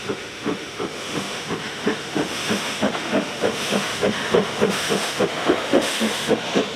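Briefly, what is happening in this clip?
Narrow-gauge steam tank locomotive starting a train.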